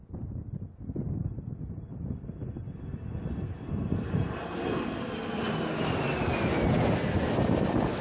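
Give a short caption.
Twin turbofans of an Irkut MC-21-300 airliner (Pratt & Whitney PW1400G) in flight. A low rumble of the jet climbing away.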